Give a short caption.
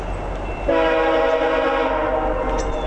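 VIA Rail F40PH-2 diesel locomotive sounding its multi-note horn in four blasts, long, long, short, long: the standard grade-crossing signal. After the last blast the low rumble of the diesel engine and the train on the rails grows steadily louder as the passenger train approaches.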